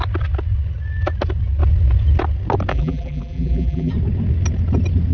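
Sharp metallic clicks and clinks of a brake hose fitting and hand tool being worked at a car's front brake, the two loudest about two and a half seconds in, over a steady low hum.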